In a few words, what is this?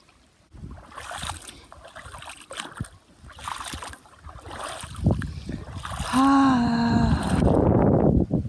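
wind and water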